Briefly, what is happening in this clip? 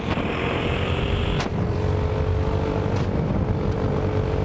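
Racing go-kart engine running at speed, heard from the driver's seat.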